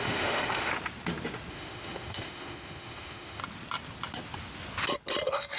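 Flip-top lighter and brass candle lantern being handled: a soft hiss of the lighter flame at first, then scattered small metallic clicks and taps, the loudest cluster of them near the end.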